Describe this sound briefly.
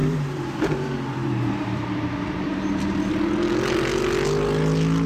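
Race car engines running at speed: each engine note climbs as a car approaches.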